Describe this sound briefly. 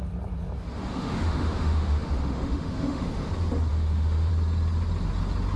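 Dodge M37 truck's engine running with a deep, steady rumble as it drives over rough dirt, after a short opening stretch of another vehicle's engine running.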